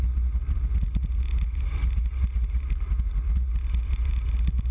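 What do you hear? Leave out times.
Wind rushing over the microphone of a camera carried on a road bike descending at speed: a steady, loud low rumble.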